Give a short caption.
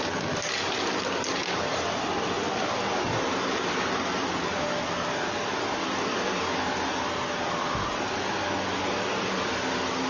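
Shark Navigator upright vacuum running steadily over carpet.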